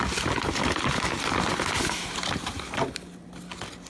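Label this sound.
plastic bag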